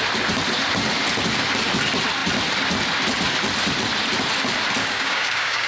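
Crowd applauding steadily with dense clapping that starts to die down near the end.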